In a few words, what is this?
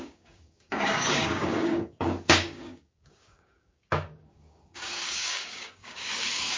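tools on table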